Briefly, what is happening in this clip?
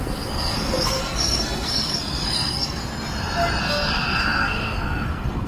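Roller coaster train rumbling along its track, with wavering high wheel squeal over the rumble.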